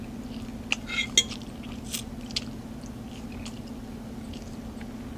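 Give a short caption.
Close-up chewing and biting of a mouthful of chicken salad with spinach and cucumber, with scattered short crunches and clicks, and a metal fork tapping the plate.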